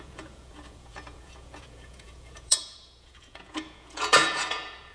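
Socket ratchet clicking in short runs as the exhaust header flange nuts are spun off, with one sharper click about halfway through. Near the end comes a louder scraping clatter.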